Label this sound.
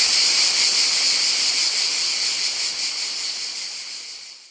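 cicada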